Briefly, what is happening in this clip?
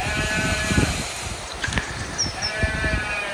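Sheep bleating.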